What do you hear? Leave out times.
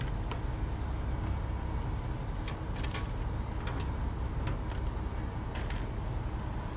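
Steady low rumble of an idling truck engine.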